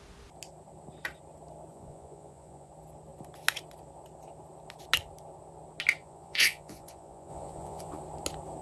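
Small plastic cases clicking and snapping as lip-balm spheres and cat-shaped plastic caps are handled and pulled open: a series of sharp, irregular clicks, one a little longer about two-thirds of the way through.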